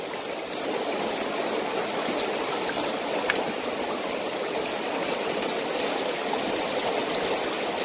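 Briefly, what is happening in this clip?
Mountain stream rushing over rocks, a steady full rushing of water, with a few brief sharp clicks scattered over it.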